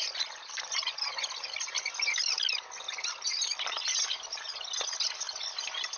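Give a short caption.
Dense clatter of dishes, glasses and cutlery clinking, with a thin, tinny sound and no bass.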